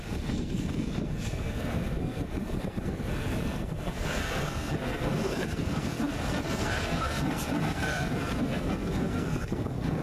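Andrew Barclay saddle-tank steam locomotive NCB No. 10 and its carriage rolling slowly past on the rails with a steady low rumble. Faint short squeaks come in from about three and a half seconds in.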